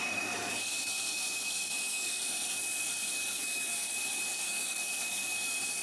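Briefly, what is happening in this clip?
Belt sander switched on and running steadily, sanding a small wooden wheel pressed against the moving belt.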